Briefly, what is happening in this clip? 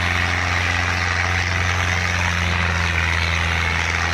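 Fiat 640 tractor's four-cylinder diesel engine running steadily under load, pulling a disc harrow through the soil at a constant pitch with no revving.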